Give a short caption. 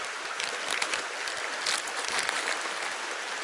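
Shallow stream running steadily over rocks.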